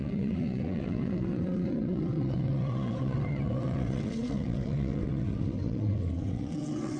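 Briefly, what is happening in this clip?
Drift cars' engines revving hard, their pitch rising and falling over and over as the cars slide around the track, with tyre noise underneath.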